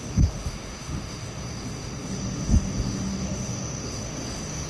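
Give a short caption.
Crickets chirping steadily at night, high-pitched and even.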